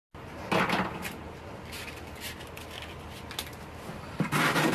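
Hands handling a large 3D-printed plastic lampshade and its base: a scrape about a second in, then light knocks and rubs. From about four and a half seconds comes a fast run of rubbing strokes, about five a second.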